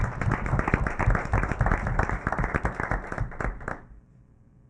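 A small audience applauding, dense hand-clapping that stops abruptly about four seconds in.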